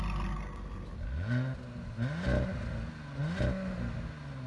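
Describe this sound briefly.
2018 Audi A7 Sportback 3.0 TFSI V6 revved again and again through an aftermarket MG Motorsport exhaust.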